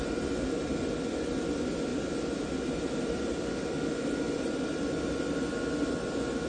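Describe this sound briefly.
Machinery running steadily: a constant hum and hiss with a few faint steady whining tones.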